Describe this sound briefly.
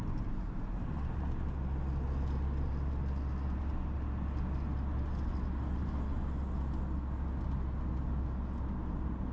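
Inside the cabin of a 2001 Mini One R50, its 1.6-litre four-cylinder petrol engine pulls away and accelerates through the gears of its five-speed manual.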